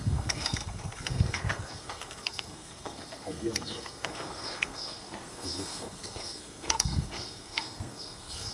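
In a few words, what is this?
wrench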